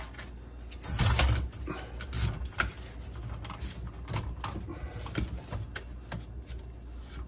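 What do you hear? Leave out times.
Handling noise from zip ties being threaded and pulled tight around a boat's bilge pump: scattered small clicks and rubbing.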